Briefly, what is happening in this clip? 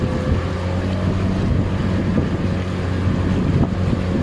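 A boat's motor running steadily under way.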